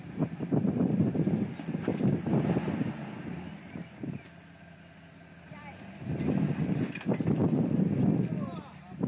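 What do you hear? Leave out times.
Jeep Wrangler engine revving in repeated bursts as it crawls over rock around a boulder.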